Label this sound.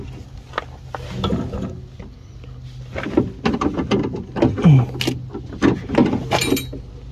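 window regulator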